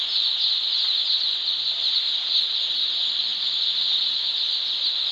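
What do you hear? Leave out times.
Thousands of day-old chicks peeping all at once, a dense, steady, high-pitched chorus of cheeps.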